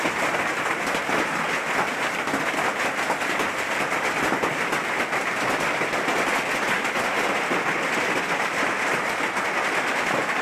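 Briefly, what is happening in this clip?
Hailstorm with heavy rain: hailstones and rain striking the ground and hard surfaces in a dense, continuous crackle of small impacts.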